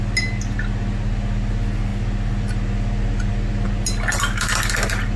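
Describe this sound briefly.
Painting supplies being handled on the table.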